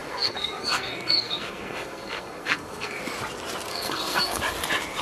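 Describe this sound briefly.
Two Schapendoes dogs play-wrestling on grass, panting, with many short scuffling knocks and brief vocal sounds as they tussle.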